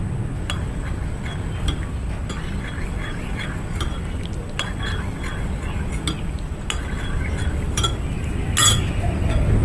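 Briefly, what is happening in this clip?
Metal teaspoon stirring in a glass mug of ginger tea, clinking irregularly against the glass.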